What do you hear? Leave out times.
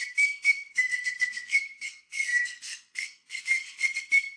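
Tiny plastic recorder blown in a rapid string of short, breathy toots, all on one high note that wavers slightly in pitch.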